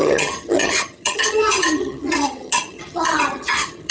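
Clinks and knocks of china plates and utensils, with a voice talking indistinctly underneath.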